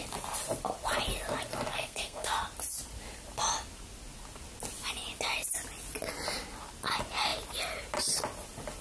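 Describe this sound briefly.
A girl whispering close to the microphone, quiet, breathy speech with sharp hissing 's' sounds.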